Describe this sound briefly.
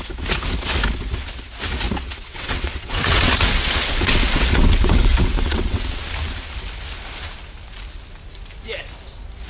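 Leaves, twigs and vines rustling and snapping in thick undergrowth as someone pushes through the brush and tugs ivy vines from the trees.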